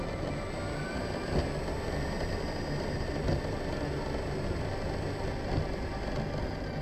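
Onboard sound of a Redcat Wendigo 1/10 RC truck driving on a concrete path: a steady low rumble of tyres and drivetrain, with a few sharp bumps about 1.2, 3.2 and 5.5 seconds in.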